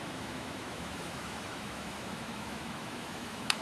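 Steady outdoor background hiss, with one sharp click shortly before the end and a fainter one just after it.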